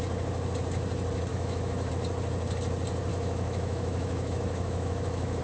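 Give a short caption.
Consul Maxi Economia 13 kg (CWE13) top-loading washing machine running with a steady, even hum and no agitation strokes, as in its drain-and-spin stage before the first rinse.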